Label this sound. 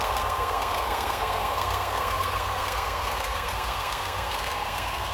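model train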